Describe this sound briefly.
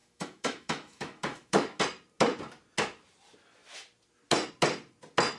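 Pine boards being knocked together at their box joints while a cupboard carcass is dry-fitted. Light clicks of the boards being handled come first.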